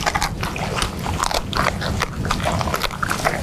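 Tiger biting and chewing into a prey carcass: a run of irregular crunches and snaps.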